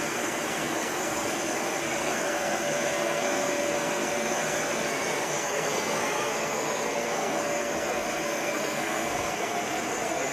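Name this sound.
carpet cleaner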